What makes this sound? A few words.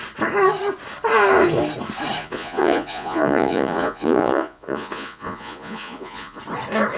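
creature voice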